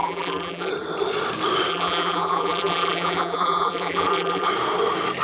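Model commuter train rolling past close by: a steady motorised whirr with a light, irregular clicking of wheels on the track.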